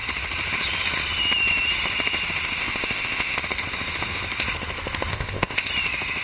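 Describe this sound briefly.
Wind rushing over a body- or helmet-mounted action camera's microphone during a skydive descent under canopy: a steady loud rush with a few brief, faint high whistles.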